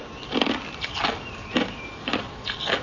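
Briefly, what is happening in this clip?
Hard clear ice being bitten and crunched between the teeth.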